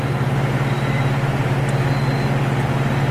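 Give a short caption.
Hamilton Beach microwave oven running with a steady hum.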